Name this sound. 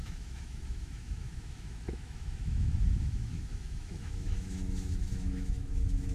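wind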